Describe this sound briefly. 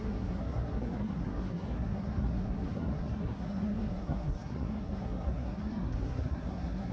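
Ship's engines and machinery droning steadily, heard on board a ferry, with a constant low hum and wind on the microphone.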